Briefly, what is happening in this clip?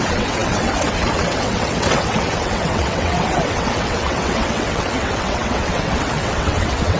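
Shallow river water rushing over stones, a steady wash, with a few short splashes as hands grab at fish in the water.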